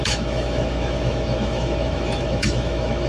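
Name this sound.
clicks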